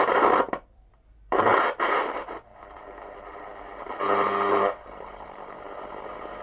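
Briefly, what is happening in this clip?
Valve radio's loudspeaker (1941 Fisk Radiola model 276) crackling.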